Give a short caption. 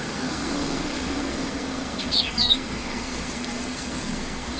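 Small birds chirping now and then.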